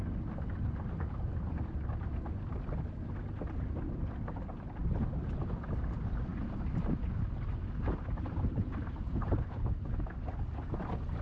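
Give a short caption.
Motor boat's engine running steadily under way, under a heavy low rumble with irregular gusty buffeting from wind on the microphone.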